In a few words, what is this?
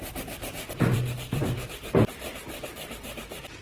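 shoe brush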